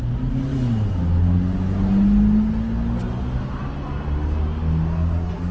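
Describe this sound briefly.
A car engine accelerating along the street close by.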